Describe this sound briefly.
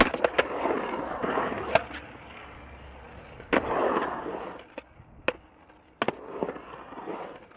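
Skateboard wheels rolling on a concrete bowl, with several sharp clacks as the board and trucks hit the concrete. A rolling run follows each of the loudest clacks.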